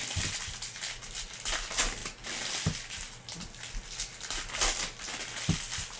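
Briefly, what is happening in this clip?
Foil trading-card pack wrappers crinkling and tearing as packs are opened by hand.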